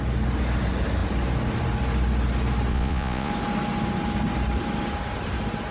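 Wind buffeting the microphone and water rushing along the hull of a sailboat under way in choppy water. The heavy wind rumble drops away about halfway through, leaving the rush of water and wind.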